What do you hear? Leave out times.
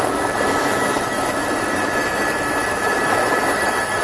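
Helicopter running steadily, heard from on board: a continuous rush of rotor and engine noise with a high, steady whine of several tones over it.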